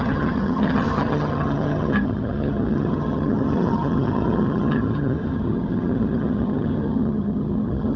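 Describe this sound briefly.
A dirt-track race car's engine running loud and steady, heard through an onboard camera in the cockpit.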